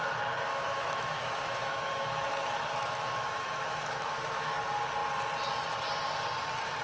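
Model passenger cars rolling fast around curved track: a steady rolling noise with a whine.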